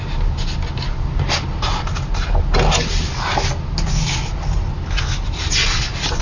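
Picture book being opened and its pages turned and smoothed by hand: a string of soft, faint paper rustles and rubs.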